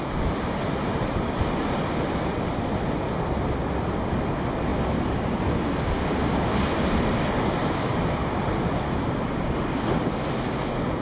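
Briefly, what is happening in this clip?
Whitewater of a class III+ river rapid rushing loudly and steadily around a kayak, heard close from a camera on the boat, with wind buffeting the microphone and a few brief louder splashes.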